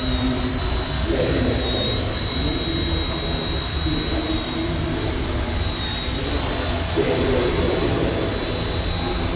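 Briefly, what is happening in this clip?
Eachine E129 micro RC helicopter hovering: a steady high-pitched motor whine that wavers slightly in pitch with the throttle, over a low rotor hum.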